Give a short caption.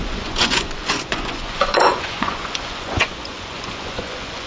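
Clinks and scrapes of cooking at an outdoor grill: a small ceramic dish and utensils knocking against cast iron and the grate.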